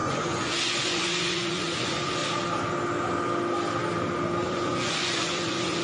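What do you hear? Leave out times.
Hydraulic briquetting press running.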